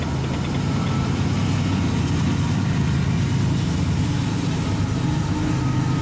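Norfolk Southern diesel locomotives hauling a loaded coal train cross a bridge overhead, their engines running with a steady low drone.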